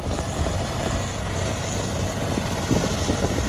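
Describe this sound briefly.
Kubota DC-70 combine harvester running steadily as it cuts rice, a continuous engine drone with wind buffeting the microphone.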